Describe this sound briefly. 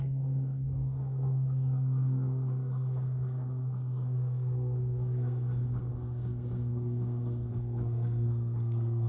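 A steady low engine hum with a slowly sinking pitch.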